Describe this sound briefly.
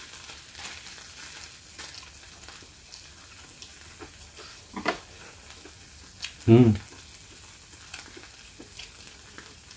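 Marinated webfoot octopus sizzling faintly in a frying pan on a portable gas stove, a steady soft hiss.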